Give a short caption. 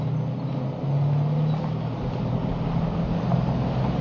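Vintage car engine running and growing louder as the car approaches.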